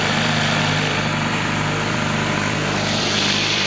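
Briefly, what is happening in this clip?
Industrial flatbed sewing machine running steadily as it stitches webbing tape, its motor giving a constant hum under the stitching noise.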